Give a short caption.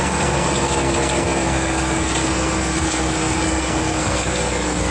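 MerCruiser MPI boat engine running steadily at full throttle, about 4700 RPM, mixed with a rush of wind and water.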